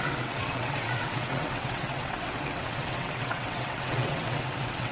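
Prawn gravy simmering in a clay pot over a gas flame: a steady, low hiss and bubbling.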